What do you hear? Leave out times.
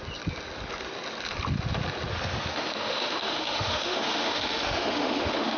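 Roundhouse live-steam Darjeeling Garratt model locomotive and its carriages running past on garden-railway track.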